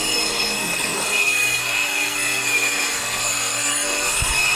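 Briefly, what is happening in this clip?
Handheld circular saw cutting a white WPC (wood-plastic composite) board.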